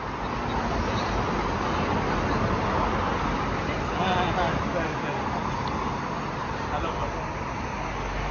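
Road traffic on a city street: a steady rush of passing cars, with faint voices in the background.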